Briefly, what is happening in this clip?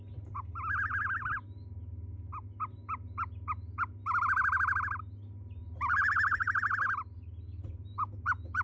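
Ostrich chick peeping.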